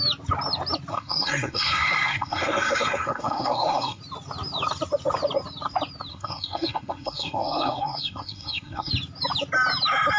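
A free-range flock of chickens clucking, over rapid high-pitched chirping that repeats several times a second. A rooster crows near the end.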